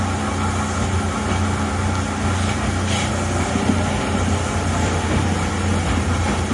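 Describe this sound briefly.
Kintetsu electric commuter train running, heard from inside the passenger car: a steady low rumble and hum from wheels and motors, with scattered clicks and knocks from the track.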